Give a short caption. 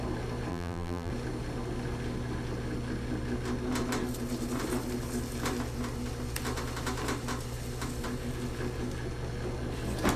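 Porter-Cable PCB660DP floor drill press motor running with a steady, even hum.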